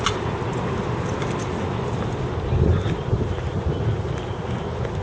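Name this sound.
footsteps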